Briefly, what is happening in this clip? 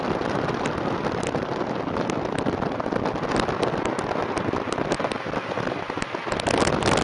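Wind buffeting the microphone of a camera held out of a car moving at highway speed, together with road and traffic noise.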